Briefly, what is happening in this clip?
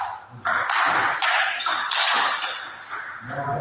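Table tennis rallies: the ball clicking back and forth off the bats and the table in quick runs of hits. People's voices come in between points.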